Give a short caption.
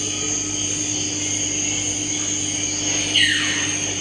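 Steady hum and hiss of a running aquarium filter pump and moving water.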